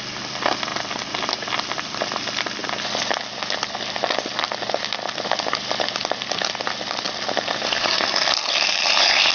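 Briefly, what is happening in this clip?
Food sizzling and crackling as it fries in a pan, with a dense patter of small pops.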